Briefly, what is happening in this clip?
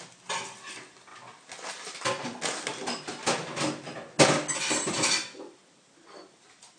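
A paper shopping bag and packaged groceries rustling, crinkling and knocking as a toddler rummages in the bag and pulls items out onto a tiled floor. The sound comes in uneven clusters with a couple of quieter pauses.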